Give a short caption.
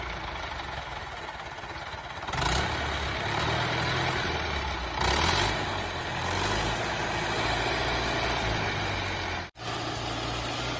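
David Brown 995 tractor's three-cylinder diesel engine running, its speed rising and falling several times.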